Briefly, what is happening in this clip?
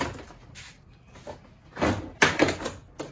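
Plastic interior door trim panel of a Nissan Xterra being worked free and lifted off the door: a string of irregular knocks and clicks with rustling in between.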